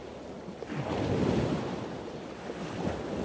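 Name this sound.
ocean surf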